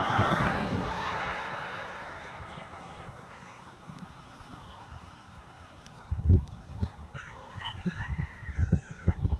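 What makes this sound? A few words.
goose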